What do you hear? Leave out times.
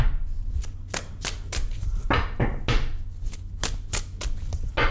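A deck of tarot cards being shuffled by hand.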